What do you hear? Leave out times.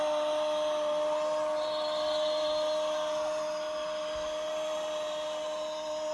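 A sports commentator's drawn-out 'goooool' shout.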